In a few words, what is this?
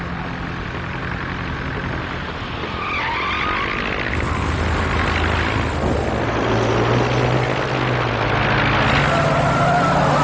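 vehicle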